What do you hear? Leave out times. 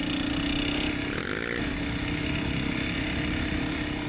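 Quad bike engine running under way over rough grass and mud tracks, its note mostly steady.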